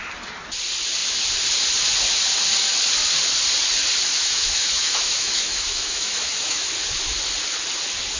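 Steady outdoor hiss, strongest high up, that sets in abruptly about half a second in and holds evenly.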